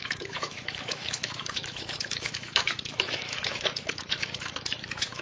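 Distilled water being poured into a bottle of powdered cyanotype chemical, a continuous run of small irregular splashes and glugs.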